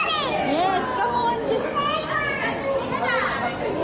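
A young child's high-pitched voice calling out, loudest right at the start, followed by more child chatter and voices.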